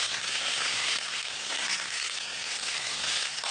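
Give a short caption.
Sliced onion and carrot sizzling steadily in a frying pan on a portable gas camping stove.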